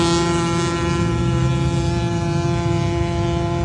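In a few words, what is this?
ATV engine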